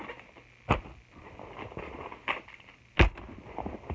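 Handling noise as a fabric backpack is moved about right against the phone: rustling with three sharp knocks, the loudest nearly three and a half seconds in.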